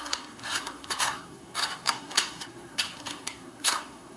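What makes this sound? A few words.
shotgun magazine cap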